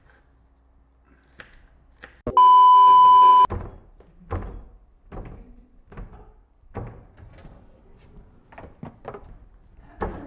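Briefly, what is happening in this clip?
A censor bleep.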